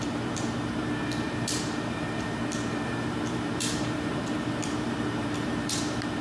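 Sharp clicks, the loudest about every two seconds with fainter ticks between them, over a steady low hum.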